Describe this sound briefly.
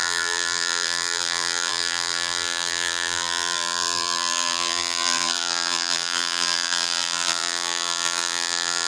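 Small electric motor of an RC speedboat running at steady speed, a continuous high-pitched whine that fades as the boat heads out and grows louder again as it comes back.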